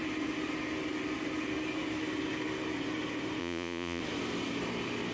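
A steady mechanical hum with a few held low tones under an even hiss, unchanging throughout.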